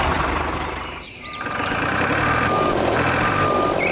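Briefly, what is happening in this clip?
Heavy diesel vehicle engine running, its level swelling and dipping.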